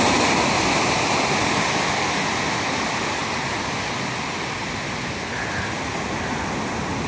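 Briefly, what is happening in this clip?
Small Pacific waves breaking and washing up the beach, the surf swelling and fading in slow surges.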